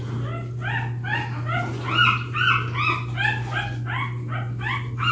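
Week-old American bully puppies squealing and whimpering in a rapid run of short, high cries, about three a second, beginning about half a second in.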